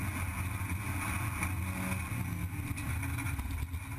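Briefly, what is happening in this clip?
Race car engine heard from inside the cabin, running at high revs under full throttle and holding a steady note for long stretches.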